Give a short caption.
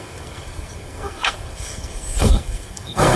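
Scattered light knocks as someone climbs a stepladder and handles a rake.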